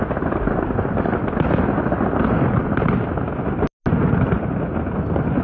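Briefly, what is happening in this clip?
Aerial fireworks bursting and crackling in quick, continuous succession.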